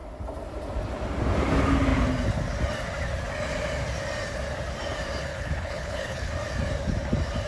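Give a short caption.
Amtrak Siemens ACS-64 electric locomotive and its passenger cars passing at speed.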